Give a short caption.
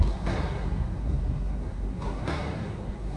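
A squash rally.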